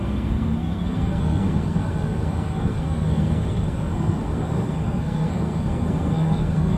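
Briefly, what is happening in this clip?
Distant airliner engine noise: first a QantasLink Dash 8 Q400 turboprop's engines running after landing, a low rumble with a steady high whine.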